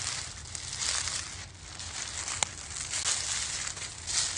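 Footsteps crunching on a winter trail, about one step a second.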